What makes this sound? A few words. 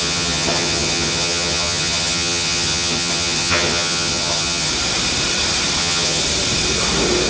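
room ambience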